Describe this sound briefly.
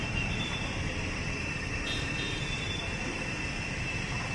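Construction-site ambience: a steady low rumble and hiss, with a constant high-pitched whine.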